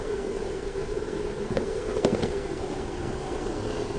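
Steady hum of a big-box store's ventilation, with a few faint clicks and knocks about two seconds in as the plastic drill bit case is handled.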